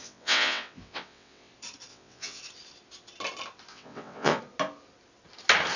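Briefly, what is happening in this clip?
Objects being handled in a cardboard box packed with styrofoam: a scattering of short light clinks and knocks.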